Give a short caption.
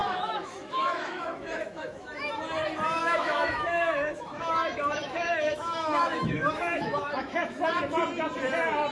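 Spectators chattering and calling out in a hall.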